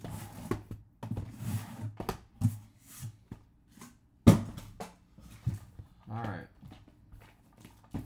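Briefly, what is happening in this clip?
Shrink-wrapped cardboard hobby boxes of trading cards being worked out of a tight cardboard shipping case and set down, with cardboard scraping and rubbing and scattered knocks as the boxes bump together.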